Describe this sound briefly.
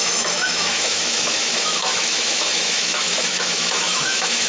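Chopped onion, potato and tomato with spices and garlic paste sizzling in mustard oil in a frying pan, the lightly frying stage, while a spatula stirs them.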